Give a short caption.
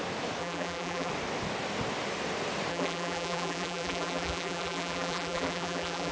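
Ocean surf breaking and washing up the beach.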